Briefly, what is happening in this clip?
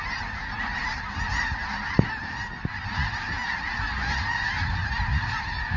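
A huge flock of snow geese calling overhead.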